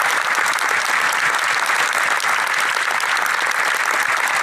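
Steady, loud applause from many members of Parliament clapping together.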